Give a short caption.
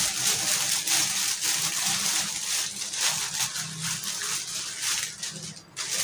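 Thin plastic bag crinkling and rustling as hands slide a stack of paper-layered parathas into it and smooth it.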